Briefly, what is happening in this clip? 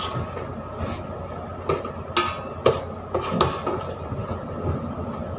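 Metal cooking pots, a pot lid and utensils knocking and clinking in irregular short clatters.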